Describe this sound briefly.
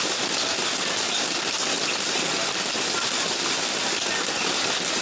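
Rain falling steadily: a dense, even hiss dotted with many small drop clicks.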